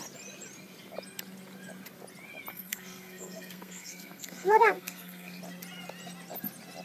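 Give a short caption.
Small birds chirping throughout over a steady low hum, with faint clicks of chewing.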